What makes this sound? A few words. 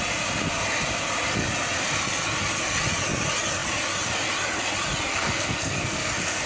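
cutting torch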